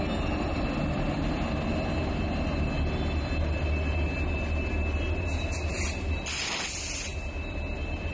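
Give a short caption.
Hamsafar Express LHB passenger coaches rolling past as the train arrives, a steady rumble of wheels on rail. Several brief sharp noises break through.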